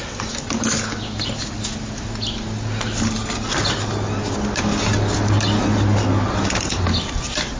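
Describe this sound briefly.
Scattered light metallic clicks, taps and rattles as a carburetor is unscrewed and worked loose from a Honda TRX300EX quad's engine by hand.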